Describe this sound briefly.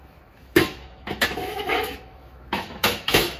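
Metal clanks and clatter from handling a charcoal kettle grill and a metal chimney starter: a series of sharp knocks.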